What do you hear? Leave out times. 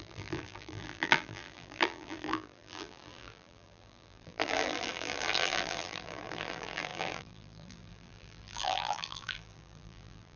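Liquid, hydrogen peroxide, poured from a plastic jug into a plastic tub, among knocks and clicks of plastic parts being handled.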